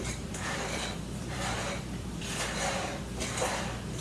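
Soft, irregular scraping and rustling of a utensil tossing moist shortcake dough in a glass mixing bowl, over a faint low steady hum.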